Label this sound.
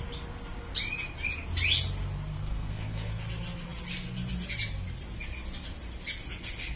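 finches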